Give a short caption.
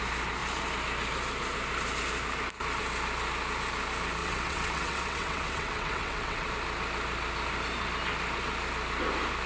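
Diesel engine of an old JCB 3D backhoe loader idling steadily.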